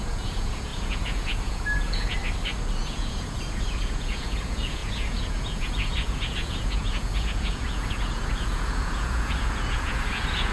birds call, Dog sounds, Traffic sound